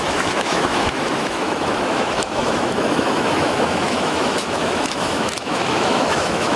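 Sea surf washing against a rocky shore: a steady rushing noise, with a few light clicks.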